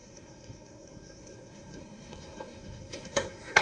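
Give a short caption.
Hand mixing fermented idli batter in a steel bowl.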